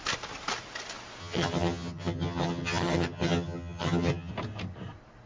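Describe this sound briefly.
A VHS tape deck's mechanism at work: a string of clicks and clunks over a low hum.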